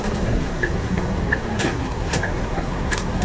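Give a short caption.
Bus engine and road noise heard from inside the cab while driving, a steady low drone.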